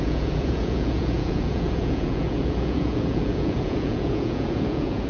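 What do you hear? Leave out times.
Automatic car wash heard from inside the car: a steady, muffled rumble of water jets and spinning wash brushes striking the body and windshield.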